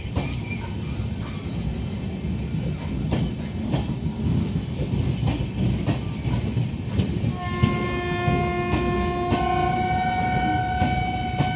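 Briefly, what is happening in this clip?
Express train coaches rolling past, wheels clicking over rail joints. A train horn sounds three long blasts over the running noise.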